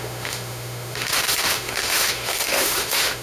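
Shiny food pouches crinkling as they are handled and lifted out of a plastic bucket, in a run of irregular crackling rustles starting about a second in.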